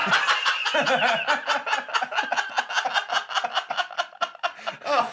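Several men laughing hard together, in quick repeated bursts of breathy laughter that overlap.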